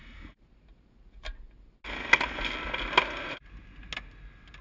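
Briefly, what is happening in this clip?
Short cut-together passages of a hydraulic rescue combitool working on a car body: a steady mechanical noise with a few sharp clicks, broken by a moment of near silence.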